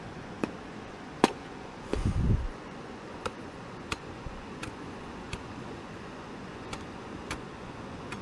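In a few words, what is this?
wood chopping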